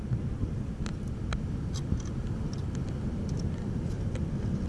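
Steady low rumble of seawater surging in a tidepool rock crevice, with a few faint light clicks.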